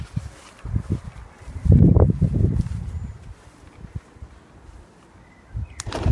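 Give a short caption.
Toy RC car's small electric motor whirring as it drives and jumps, with a few sharp knocks and some heavy low thumps.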